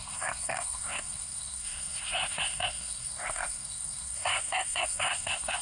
Frogs chirping, Insects called, Small ecological pool, Birds singing